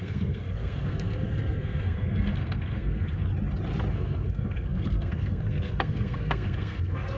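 A car driving, heard from inside the cabin as a steady low rumble of engine and road noise, with a couple of faint clicks near the end.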